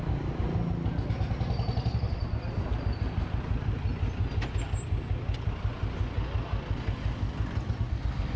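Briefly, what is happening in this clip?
Motorcycle engine running as the bike pulls away and rides along a street, heard close from a camera on the bike, with a low, rapid, even pulsing beat.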